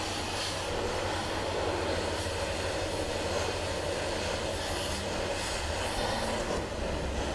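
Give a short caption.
Car-wash high-pressure wand spraying rinse water onto a motorcycle.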